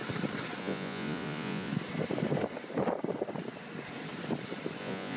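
Wind buffeting the microphone while riding in the open back of a moving vehicle, over engine and road noise, with scattered knocks and rattles. The loudest knock comes about three seconds in.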